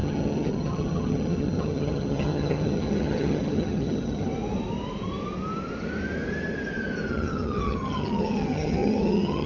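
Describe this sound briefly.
Emergency-vehicle siren wailing.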